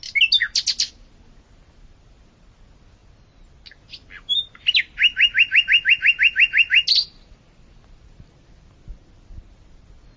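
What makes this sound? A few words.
songbird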